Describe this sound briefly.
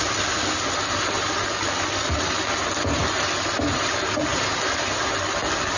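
Rice simmering in water in one frying pan and minced meat with peas sizzling in another, a steady sizzle and bubble, with a wooden spatula now and then knocking and scraping against the pans as they are stirred.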